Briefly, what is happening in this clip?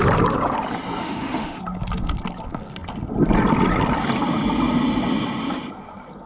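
Scuba diver breathing through a regulator underwater: four long bursts of exhaled bubbles gurgling past the camera, with quieter stretches between.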